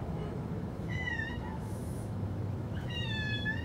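Two short, high-pitched animal cries, the first about half a second in and a second, longer one near the end, over a low steady background hum.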